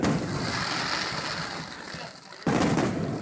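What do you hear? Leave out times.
Aerial firework shells bursting overhead in quick succession.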